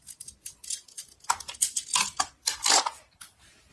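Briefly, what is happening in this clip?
Plastic toy ambulance being handled: quick clicking and rattling of its plastic parts as the rear doors are worked and a stretcher piece is taken out and put back. The clicks come in bursts with short pauses.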